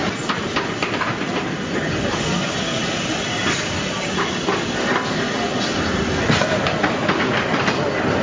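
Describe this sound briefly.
Crossness Pumping Station's restored Victorian steam beam engine (the Prince Consort, built by James Watt & Co.) running slowly under steam: steady mechanical clanking and clicking of the valve gear and linkages.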